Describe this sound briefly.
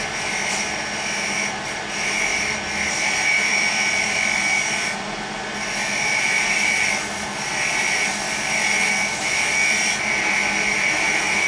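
Small wood lathe running with a steady motor whine while a hand turning chisel scrapes and cuts the spinning wooden disc, a rasping hiss that comes and goes with the cuts.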